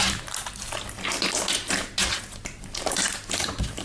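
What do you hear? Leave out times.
Clear glitter slime stretched and folded by hand, crackling and popping in dense, uneven bursts.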